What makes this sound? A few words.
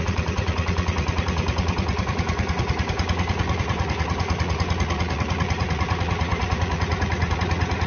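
boat engine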